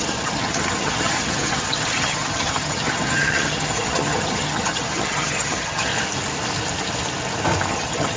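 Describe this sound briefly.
Chicken curry sizzling and bubbling faintly in a nonstick frying pan.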